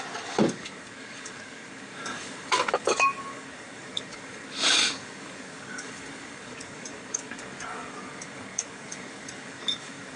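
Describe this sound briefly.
Cheese and spicy chicken feet sizzling in a cast-iron skillet on a portable gas burner, with a spoon scraping and clinking in the pan.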